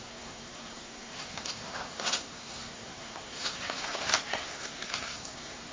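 Paper pages of a hardcover picture book being turned by hand: a run of soft rustles and crisp paper flicks, busiest in the middle, then quiet.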